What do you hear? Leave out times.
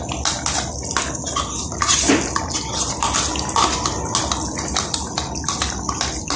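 Chicken masala curry simmering in a wok, with irregular small bubbling pops over a steady hiss.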